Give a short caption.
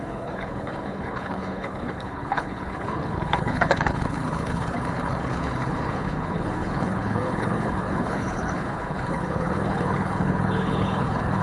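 Street traffic: cars and other motor vehicles running past.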